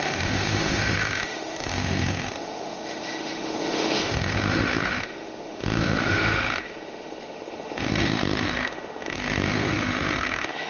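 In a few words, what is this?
pneumatic hammer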